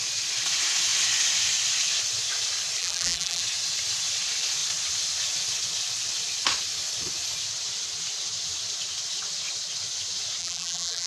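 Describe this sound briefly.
Milkfish (bangus) pieces shallow-frying in hot oil in a pan: a steady sizzle with a few brief, louder crackles.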